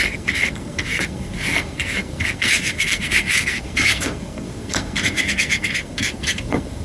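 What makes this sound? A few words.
paintbrush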